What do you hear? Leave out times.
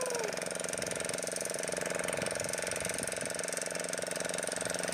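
Motorboat engine running steadily with a knocking drone.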